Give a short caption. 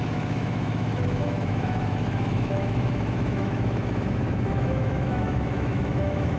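A boat's engine running steadily at an even level, with most of its sound low down.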